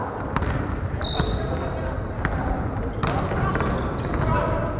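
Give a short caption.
Volleyball rally in a large gym hall.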